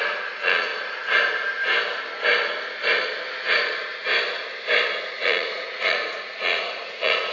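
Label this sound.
model train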